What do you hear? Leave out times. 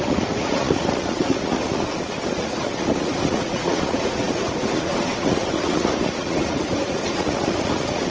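2016 Yamaha AR240 boat running steadily under way at wakesurf speed: engine hum under the rush of water churning in the wake, with wind buffeting the microphone.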